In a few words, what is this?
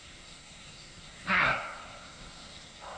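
roe deer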